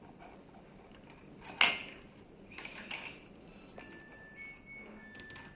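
A sharp clack about two seconds in, then a softer clatter about a second later, as a mother-of-pearl shell pendant is set down on a wooden tabletop.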